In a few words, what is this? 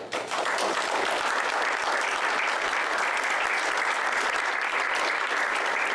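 applause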